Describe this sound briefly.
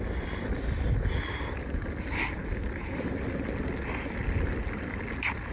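Wind buffeting the microphone with a steady low rumble, with a few short slurps of noodles.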